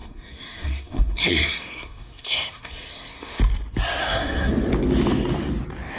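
Handling noise from a handheld phone being moved about: rustling and a few scattered knocks.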